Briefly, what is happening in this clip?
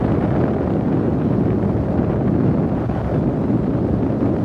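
Wind buffeting the microphone on a boat that is underway, with the boat's motor running as a low, steady hum underneath.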